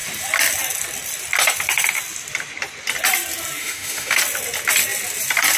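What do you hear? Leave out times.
Small plastic balls dropping into and rolling down a stacked plastic spiral ball-drop tower toy, giving rapid, irregular clicks and rattles as they strike the tiers and drop through the holes.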